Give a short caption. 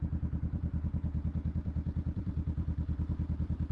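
Honda Rebel 500's parallel-twin engine idling steadily through a Two Bros aftermarket exhaust.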